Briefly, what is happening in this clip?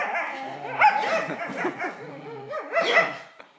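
Smooth collie making play sounds during tug-of-war: near-continuous whining and growling that bends up and down in pitch, broken by short sharp barks and yips.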